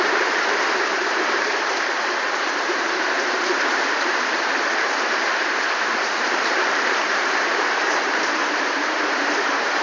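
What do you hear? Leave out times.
Heavy cloudburst downpour: a steady, dense hiss of rain pouring onto gravel, paving and grass.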